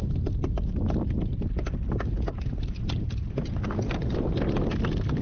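Wind rumbling on the microphone, with many sharp, irregular clicks and taps over it.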